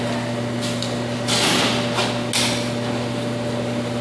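Stair chair strap being handled and buckled: a short rustle, then one sharp click of the buckle about halfway through and a smaller click near the end, over a steady low hum.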